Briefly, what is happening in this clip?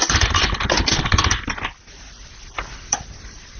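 Typing on a computer keyboard.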